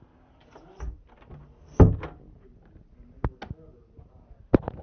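A door banging shut about two seconds in, with a low thump before it and a few sharp knocks and clicks after.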